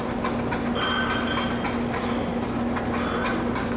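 Metal bar spoon stirring inside a fine-mesh cocktail strainer, giving rapid, irregular light clicks and scrapes as the drink is double-strained into a martini glass. A faint steady hum runs underneath.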